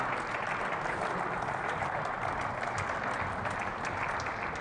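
A group of parliament members applauding in a large hall: steady clapping of many hands, welcoming a speaker to the lectern.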